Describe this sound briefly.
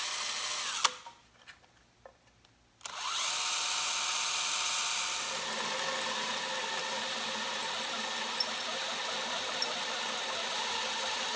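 Cordless drill running in three bursts as it cuts a hole through the sheet-steel transformer case.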